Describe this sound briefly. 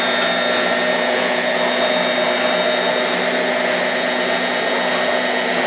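Hotpoint 1000 De Luxe WM23W Aquarius Ultima washing machine on its final spin, holding its top spin speed of 1000 rpm. Motor and drum whine steadily at one pitch.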